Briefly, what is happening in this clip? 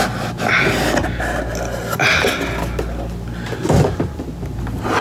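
Cardboard box and plastic bag rustling as a stack of hard plastic graded-card slabs is handled.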